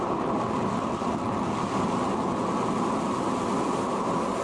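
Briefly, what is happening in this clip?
Steady rush of air over an RC sailplane in flight, picked up by its onboard camera's microphone: a loud, even, rumbling noise with no clear pitch.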